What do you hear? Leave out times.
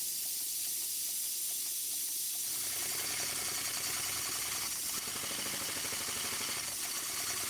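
Single-cylinder vertical model steam engine running on live steam: a steady hiss of steam with fast, even exhaust beats underneath. The sound changes abruptly a few times.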